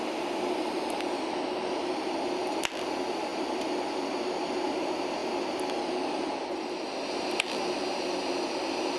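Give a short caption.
TIG welding arc hissing steadily as a sheet-metal patch is tack-welded onto a car body.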